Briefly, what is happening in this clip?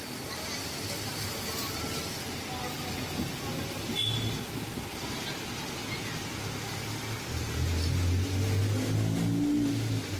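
City street traffic.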